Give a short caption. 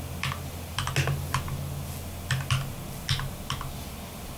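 Computer keyboard typing: keystrokes clicking in short, uneven runs as a terminal command is typed.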